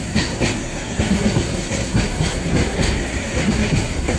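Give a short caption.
Freight train of loaded container flatcars passing close by: a continuous rumble with the wheels clacking over the rail joints again and again.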